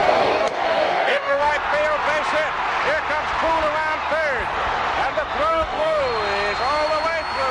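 Stadium crowd noise from an archival baseball broadcast: a steady roar of a large crowd with many voices shouting and yelling over it, and a thin high steady tone near the end.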